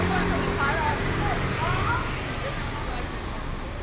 Jianguo Rd., Jungli City, Taoyuan County - Selling sound
Selling sound, Traffic noise, Sony PCM D50 + Soundman OKM II
Zhongli City, Taoyuan County, Taiwan, 16 September 2013, 15:30